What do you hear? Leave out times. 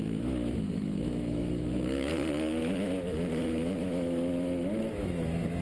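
Suzuki RM-Z motocross bike's four-stroke single-cylinder engine, heard from a helmet-mounted camera, revving up and falling off again and again as the rider shifts and rides the dirt track.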